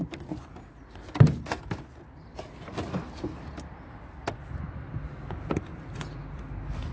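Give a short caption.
Plastic scuttle trim and rubber seal at the base of a car windscreen being pulled and handled by hand: scattered clicks and knocks.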